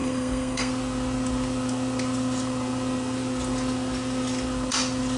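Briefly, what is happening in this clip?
Steady electrical hum with a higher overtone, under small handling clicks as a chip is pressed into its socket on a circuit board.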